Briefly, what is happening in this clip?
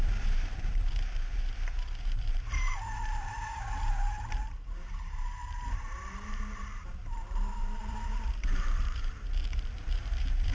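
BMW E30 318is four-cylinder engine running hard under load as the car is driven at speed through corners.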